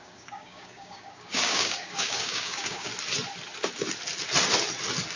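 Plastic mailer bag rustling and crinkling as it is handled, in uneven bursts starting about one and a half seconds in after a quiet start.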